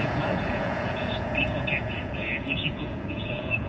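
Steady road and tyre noise inside a car cruising at highway speed, with talk-radio voices faint underneath.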